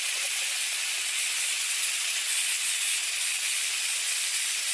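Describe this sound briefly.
Thin-cut ribeye steaks sizzling steadily on an electric grill.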